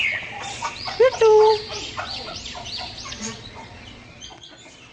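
Domestic chickens and chicks calling: a quick run of short, high peeping chirps, with one louder, upward-sliding call about a second in.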